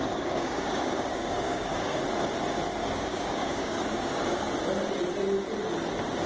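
Steady, even background noise of a room air conditioner.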